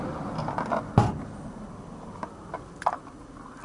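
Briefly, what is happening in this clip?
A toothbrush vending machine dispensing a boxed toothbrush: a rattle as the packet comes down.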